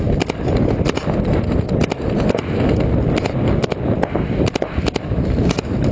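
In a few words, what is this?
paintball marker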